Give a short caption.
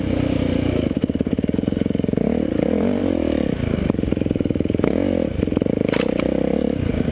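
Dirt bike engine running hard, close to the microphone, its pitch rising and falling over and over as the throttle is worked through ruts.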